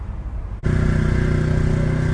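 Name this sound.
car engine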